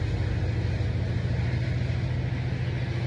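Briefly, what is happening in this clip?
MARC commuter train passing at close range.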